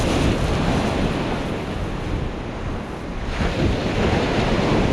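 Surf breaking on a shingle beach, a steady wash of waves with wind buffeting the microphone; a wave breaks louder a little past halfway.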